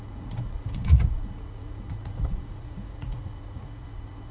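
A few scattered computer keyboard and mouse clicks, with a louder low thump about a second in, over a faint steady low hum.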